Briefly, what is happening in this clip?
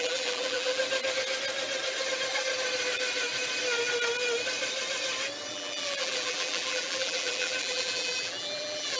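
Oscillating cast saw with its attached dust vacuum running steadily while cutting through a leg cast. Its motor tone dips in pitch several times as the blade bears on the cast.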